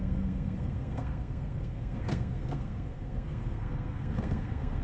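MAN Lions City city bus driving slowly on a wet road, heard from the driver's cab: a steady low engine and drivetrain rumble with tyre noise. A few sharp clicks or rattles come through it.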